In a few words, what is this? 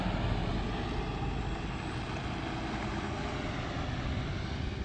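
bus engine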